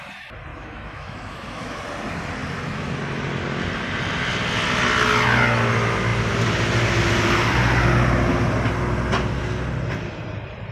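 Road traffic passing close by: a white light truck and another vehicle drive past, engine hum and tyre noise swelling to a peak midway and fading again, with a whine that falls in pitch as they go by.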